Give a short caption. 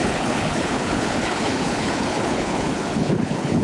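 Rough hurricane-driven surf breaking on a beach, with wind buffeting the microphone.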